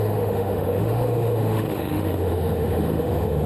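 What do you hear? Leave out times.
Autocross buggy's engine running hard at a near-steady pitch, heard from on board with wind and rough-running noise.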